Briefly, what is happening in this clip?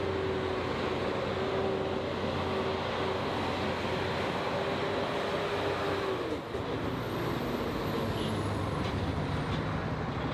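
Water splashing steadily down a small rocky cascade into a pool.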